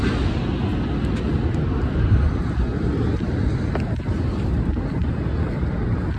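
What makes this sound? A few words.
traffic noise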